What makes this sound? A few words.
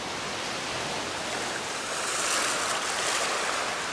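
waves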